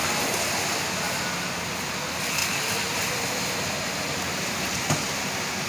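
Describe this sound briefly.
Steady vehicle noise: engines running with tyre hiss on wet pavement.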